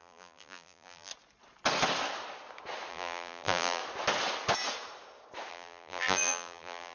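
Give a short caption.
Pistol shots fired in quick strings and pairs as a shooter moves through a practical-shooting stage, with steel targets ringing briefly on some hits.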